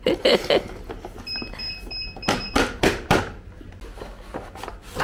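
Toy action-figure packaging being opened: four sharp snaps or knocks of cardboard and plastic in about a second, after a short run of four faint, evenly spaced beeps, with rustling of the packaging near the end.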